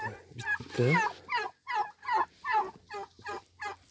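Black turkey hen sitting on her nest giving a run of about ten short, evenly spaced calls while a hand reaches under her into the straw for eggs: the call of a hen disturbed on the nest.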